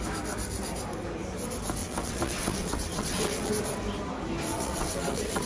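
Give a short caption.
Fingernails being filed or buffed by hand: continuous rubbing and scraping strokes.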